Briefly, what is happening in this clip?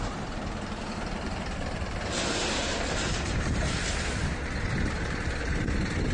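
City street traffic: cars and buses running along the road, a steady rumble.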